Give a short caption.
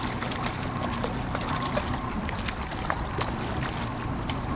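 Boat motor running steadily.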